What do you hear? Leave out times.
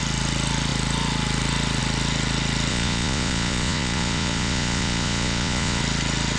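Yanmar MTe30 mini tiller's small engine running steadily under load, its rotary tines churning through dry, stony soil.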